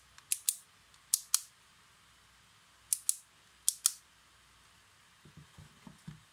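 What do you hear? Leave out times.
About ten sharp plastic clicks, mostly in quick pairs, from the red clutch (torque-setting) collar of a ZGO 16 V cordless drill being turned and pressed into place over the gearbox.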